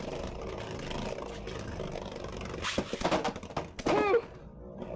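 Custom 3D-printed Beyblade Burst tops whirring and scraping around a plastic stadium, with frequent small clicks. About three seconds in, a second top is launched late with a short loud rip, and the tops then clash with sharper knocks.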